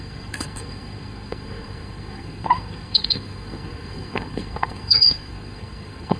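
Capuchin monkeys giving a handful of short, high-pitched squeaks, mostly in the second half, the loudest about five seconds in.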